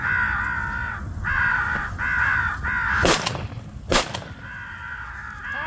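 Crows cawing repeatedly, broken a little past the middle by two shotgun shots less than a second apart, the loudest sounds.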